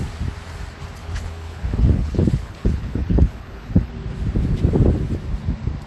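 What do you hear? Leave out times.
Irregular low thumps and rumble on a handheld phone's microphone: handling noise, with wind buffeting the mic.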